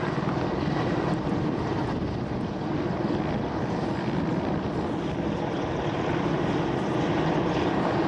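Two military helicopters, an Mi-24 among them, flying past overhead in formation: a steady, loud rotor and turbine-engine noise.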